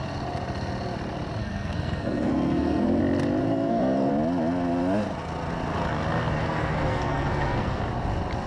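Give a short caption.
Kawasaki KDX220R's two-stroke single-cylinder engine under way, the revs rising again and again as the rider accelerates up through the gears and easing off between pulls.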